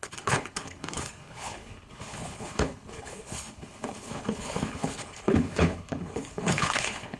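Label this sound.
cardboard box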